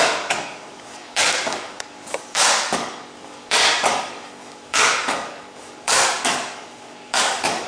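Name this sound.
ball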